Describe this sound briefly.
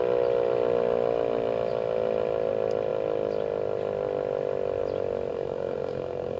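ASC T-128 eight-port mechanical tornado siren winding down after shutoff, its tone falling slowly and fading over nearly half a minute.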